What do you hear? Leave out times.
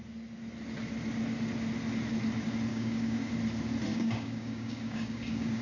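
Food frying in a wok on a gas stove.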